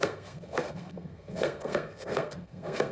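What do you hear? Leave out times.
Kitchen knife chopping raw potato into thin strips on a wooden cutting board.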